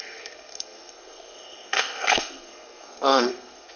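Two sharp clicks about two seconds in, less than half a second apart, against quiet room tone.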